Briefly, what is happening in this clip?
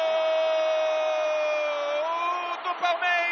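A Brazilian football narrator's drawn-out goal cry.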